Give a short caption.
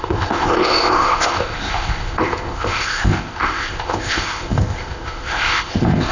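Butter and granulated sugar being creamed by hand in a wooden bowl: irregular rubbing, squishing and gritty scraping of sugar on wood.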